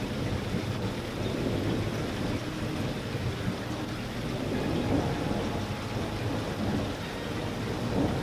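Steady rain falling, a dense even patter with a continuous low rumble underneath.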